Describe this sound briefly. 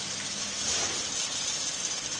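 Batch-type seed treater running through a coating batch.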